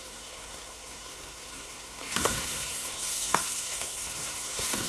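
Onion and spice masala sizzling in a pan. It gets louder about two seconds in as a wooden spatula stirs it, with a few sharp knocks of the spatula against the metal pan.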